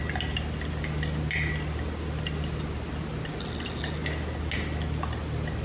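Metal spoon stirring a thick casting-powder mixture in a drinking glass, clinking lightly against the glass at irregular moments, with the loudest clinks about one and a half seconds in and near the end. A steady low hum sits underneath.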